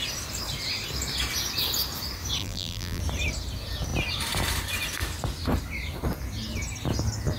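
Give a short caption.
Small birds chirping faintly and repeatedly in the background over a low outdoor rumble.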